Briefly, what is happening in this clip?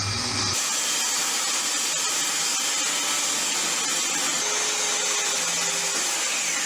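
Circular saw running steadily as it rips along a hickory board.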